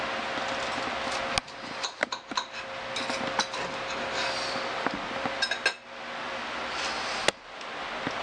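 Knife and fork clinking and scraping on a plate while cutting into a pork chop, a scatter of sharp clicks in small clusters, the strongest single click near the end, over a steady background hiss.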